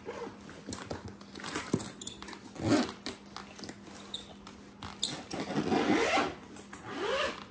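Zipper on packed luggage being pulled shut in several irregular strokes, with short rasping sweeps as the slider is worked along.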